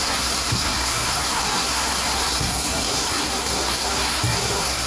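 An engine running steadily at idle with a low hum, over which comes a dull low thump every one to two seconds.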